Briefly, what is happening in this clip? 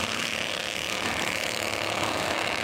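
Several Bandolero race cars lapping a short oval track, their small engines running at racing speed in a steady, continuous mix of overlapping engine notes.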